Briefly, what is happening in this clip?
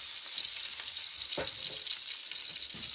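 Chunks of meat and fish fillets sizzling in cast iron frying pans.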